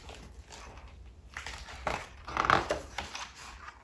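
Paper rustling as a page of a picture book is turned, loudest about two to three seconds in.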